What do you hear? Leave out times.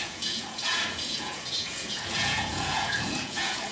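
A cow being milked by hand: streams of milk squirt in quick, repeated spurts into a steel pail that already holds milk.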